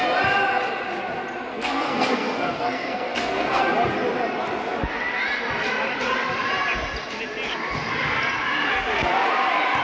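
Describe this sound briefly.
Crowd voices and shouts echoing in an indoor sports hall, with several sharp thuds of a futsal ball being kicked and bouncing on the hard court.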